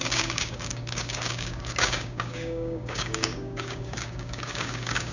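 Plastic snack wrappers crinkling and rustling as they are handled, in a run of short irregular crackles.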